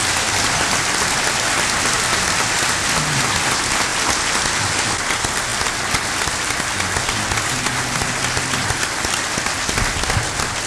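A large audience applauding steadily without a break, many hands clapping together.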